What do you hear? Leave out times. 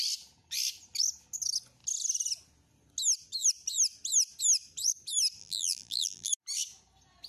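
Young long-tailed shrike singing a rapid, varied run of sharp chirps and fast rattling trills, reproducing the mimicked phrases it has learned from master recordings.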